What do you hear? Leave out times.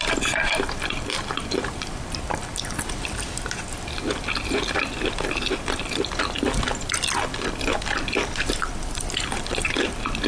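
Close-miked chewing of steamed clams and whelks, with many small clicks.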